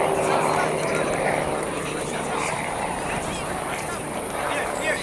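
Open-air soccer field ambience: a steady low rumble of wind on the microphone with a faint low hum, and distant, indistinct voices of players and spectators.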